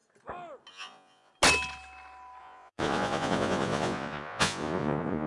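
An M252 81mm mortar fires once with a loud sharp blast about one and a half seconds in, with a ringing tone and low rumble fading after it. From about two and a half seconds in, an M240B machine gun fires rapid sustained automatic fire, with one louder report near the end.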